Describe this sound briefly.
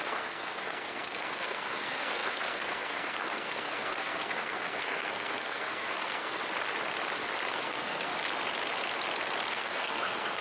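Racing kart running on track: a steady rush of wind and motor noise.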